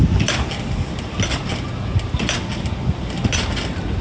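Bouncing on a trampoline with a trampoline scooter: a sharp click with a low thud at each landing, about once a second, five times in a row.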